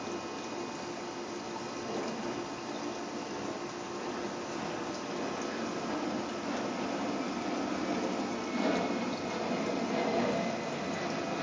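Aquarium filter pump running steadily, a hum with water trickling and churning in the tank.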